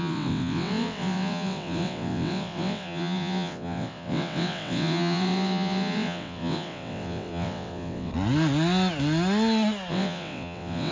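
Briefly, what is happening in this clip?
Stihl MS362 59cc two-stroke chainsaw cutting through a loblolly pine log.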